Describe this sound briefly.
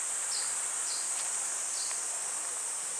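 A steady, high-pitched drone of summer insects, with a few sharp clicks scattered through it.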